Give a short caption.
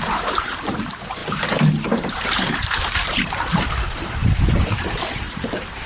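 Wind buffeting the microphone over small seawater waves lapping on rocks.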